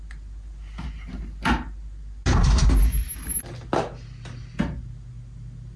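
A door being opened with a loud rattle lasting about a second, among a few knocks and sharp clicks; a low steady hum sets in just after the door.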